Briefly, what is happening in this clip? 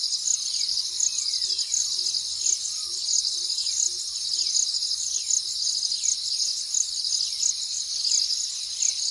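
Dense insect chorus: a shrill, high-pitched drone that pulses rapidly and never breaks.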